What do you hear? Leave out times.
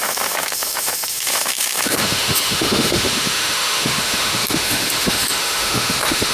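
Brass wire wheel spinning in a drill chuck, scouring baked-on grease off a machine part.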